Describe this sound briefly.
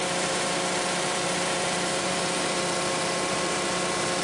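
Cummins 100 kW natural gas generator set, driven by a Ford WSG-1068 V10 engine, running steadily at an even speed.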